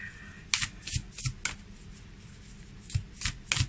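A deck of oracle cards shuffled by hand: quiet, irregular soft clicks and slaps of cards against each other.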